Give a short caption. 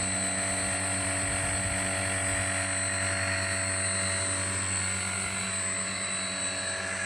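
A steady machine hum made of several constant tones, holding level throughout with only slight wavering.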